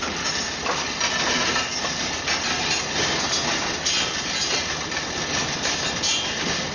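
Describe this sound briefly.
Overhead sectional garage door rolling up.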